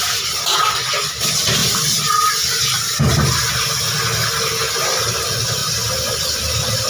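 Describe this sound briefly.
Kitchen tap running into a steel vessel at the sink.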